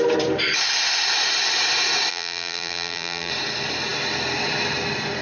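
D51 steam locomotive venting: a brief, loud pitched blast at the start gives way to a loud, steady hiss. It comes just as the locomotive readies to move off.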